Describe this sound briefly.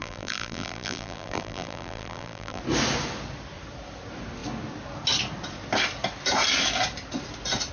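A metal spoon stirring and scraping a shrimp salad mixture in a metal saucepan, with scattered sharp clinks of the spoon against the pot between rustling scrapes.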